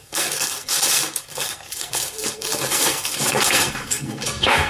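Rustling and handling noise with light knocks as kitchen utensils are reached for, and a couple of sharper clinks of metal utensils near the end.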